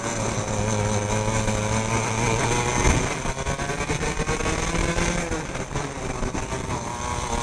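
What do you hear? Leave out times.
Racing kart engine heard from the driver's seat at speed.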